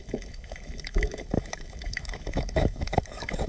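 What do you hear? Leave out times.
Water gurgling and sloshing, heard through a submerged action camera during spearfishing, with many short clicks and knocks.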